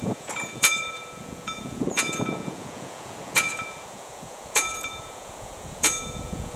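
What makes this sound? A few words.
crossing bell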